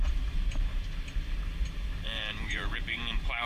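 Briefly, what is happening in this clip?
Tractor engine running steadily under load, heard from inside the cab while it pulls a ripper through the field.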